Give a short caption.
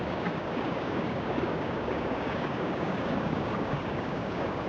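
Swift river rushing over a rocky bed in a steady rush of water, with a few faint splashes as a cast net is hauled out of the current.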